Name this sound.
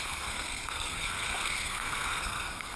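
water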